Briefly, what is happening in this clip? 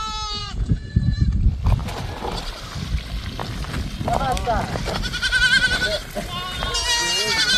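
Goats bleating again and again.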